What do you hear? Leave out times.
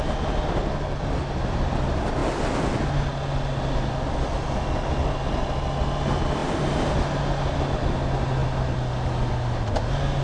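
Honda CBR650R's inline-four engine heard from the rider's seat. It pulls steadily.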